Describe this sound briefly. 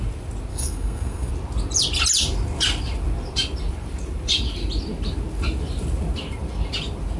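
Eurasian tree sparrows chirping: scattered short, high chirps from several birds.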